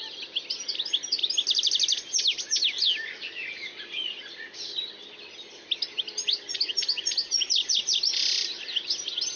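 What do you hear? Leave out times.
European robin singing.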